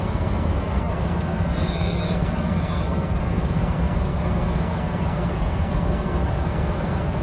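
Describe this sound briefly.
Scania L94UB single-deck bus's diesel engine running at a steady pace with road and tyre noise, heard from inside the passenger saloon.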